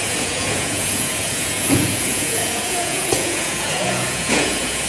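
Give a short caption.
Crispy waffle biscuit machine running.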